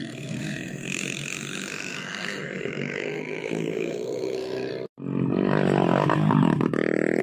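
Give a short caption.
Small trail motorcycle engines running.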